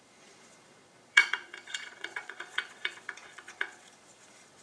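Metal hardware clinking and rattling: a quick, irregular run of metallic clinks with a ringing tone, starting about a second in and lasting a couple of seconds, as bolts and tools are handled while the engine's rear seal plate is bolted on.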